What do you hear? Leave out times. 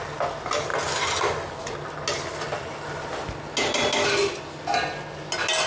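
Spatula stirring marinated chicken pieces in a stainless steel pot on the stove, with irregular scrapes and knocks against the metal and some sizzling from the pot.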